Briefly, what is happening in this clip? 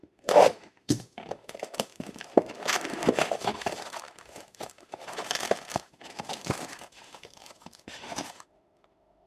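Plastic shrink-wrap being torn and crinkled off a baseball-card mega box by hand, in several long rustling stretches with short sharp taps between.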